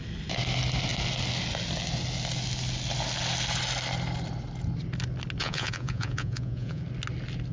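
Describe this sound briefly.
A metal utensil scraping and clicking against a Jetboil cooking pot while food is stirred, the clicks coming in quick irregular runs.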